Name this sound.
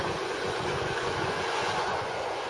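freight train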